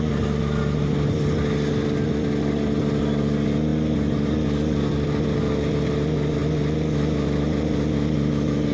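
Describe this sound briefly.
A ship's engine running with a steady, even hum.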